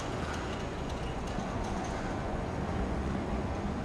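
Steady street ambience: road traffic noise with a continuous low rumble and no distinct events.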